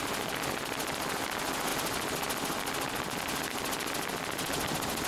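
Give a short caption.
Steady loud rushing and buffeting of wind and highway traffic on an interstate bridge, with a faint steady hum underneath.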